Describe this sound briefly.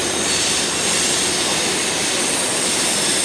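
Freight cars of a passing train rolling on steel rails: a steady rumble of wheels and cars, with high-pitched wheel squeal that shifts in pitch and comes and goes.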